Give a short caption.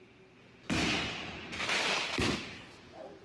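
Fireworks going off.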